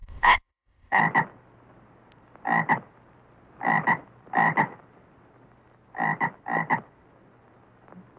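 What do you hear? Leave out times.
Frogs croaking: a dense chorus first.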